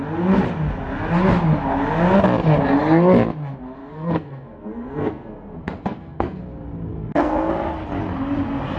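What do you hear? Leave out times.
Cars drifting.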